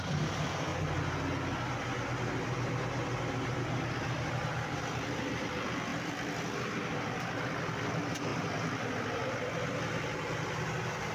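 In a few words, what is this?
generator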